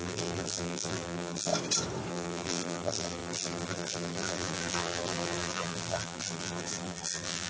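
Water sloshing, splashing and pouring as a metal cooking pot is rinsed out by hand, with sharp little splashes and taps scattered throughout. A low steady hum sits underneath.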